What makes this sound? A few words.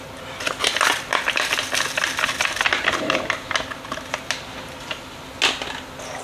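seasoning packet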